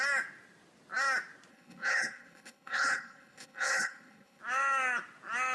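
Torresian crow (Corvus orru) cawing: seven caws about a second apart, each rising and falling in pitch, with the last two longer and drawn out.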